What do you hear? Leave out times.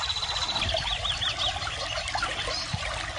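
Water trickling in a small stream, with small birds chirping.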